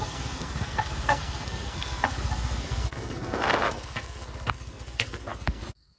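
Riding a motorcycle in the rain: wind buffeting the microphone over a low rumble, with scattered sharp ticks of raindrops, cutting off suddenly near the end into near quiet.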